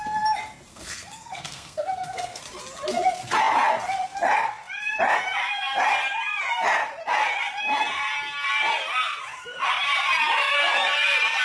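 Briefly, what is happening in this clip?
A group of dogs, a husky among them, vocalising excitedly together.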